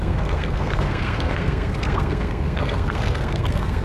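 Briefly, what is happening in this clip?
Water lapping and trickling in small irregular splashes over a low steady rumble from a passing ship.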